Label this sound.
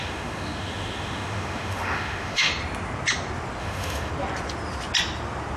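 woodpecker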